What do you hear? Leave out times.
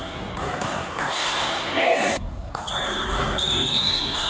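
Table tennis rally: a celluloid ball clicking off bats and table in quick exchanges, with voices in the hall.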